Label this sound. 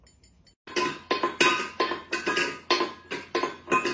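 knocking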